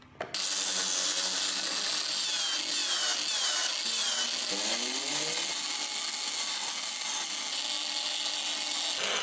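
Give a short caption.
Electric drill rigged as a lathe, spinning a wooden wheel blank while a hand chisel cuts into it: a steady hissing scrape of the tool on the turning wood, with the motor's pitch gliding up and down in places.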